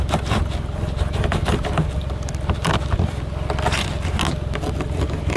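Knife cutting up a small bait fish on a plastic cutting board, with irregular scrapes and taps of the blade against the board, over a steady low rumble.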